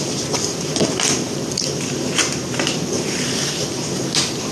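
Tarot cards being picked up off a cloth and gathered into a stack by hand: faint rustling with a few scattered sharp clicks of card on card, the sharpest near the end.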